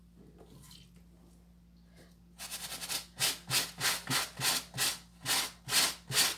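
Small stiff plastic scrub brush scrubbing a detergent-wetted cotton shirt in quick back-and-forth strokes, about three a second, starting about two and a half seconds in. The brush is working detergent into the underarm fabric to soften dried deodorant residue.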